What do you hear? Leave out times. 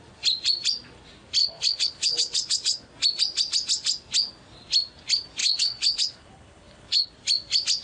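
Female brown-throated sunbird (kolibri kelapa) calling.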